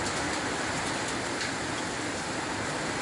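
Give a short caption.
Heavy rain falling steadily, a dense even hiss.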